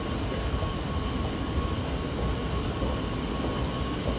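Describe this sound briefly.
Long escalator running: a steady mechanical rumble with a thin, constant hum above it.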